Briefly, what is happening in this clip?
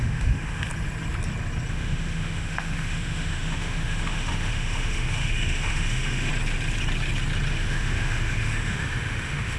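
Street traffic.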